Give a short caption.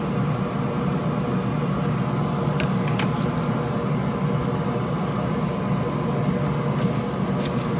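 Steady background hum with a faint high whine held on one pitch, and a few light clicks now and then.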